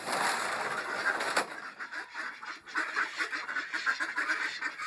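A flock of domestic ducks quacking, many short calls overlapping, starting about a second in after a stretch of rustling noise.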